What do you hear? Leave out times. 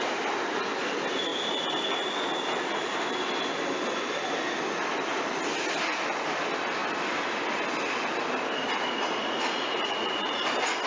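New York City subway train running through the station, with a steady loud rumble and a clatter of wheels over the rail joints.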